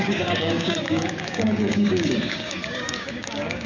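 Several people talking and calling out over one another outdoors, with scattered sharp knocks among the voices.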